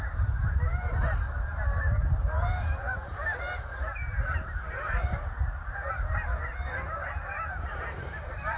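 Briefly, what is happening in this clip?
Hundreds of Canada geese honking: a dense, continuous chorus of overlapping calls.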